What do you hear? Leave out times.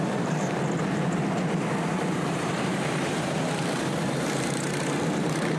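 A pack of quarter midget race cars with small single-cylinder Honda 160 four-stroke engines, running together as a loud, steady buzzing drone while they circle the track in a tight formation.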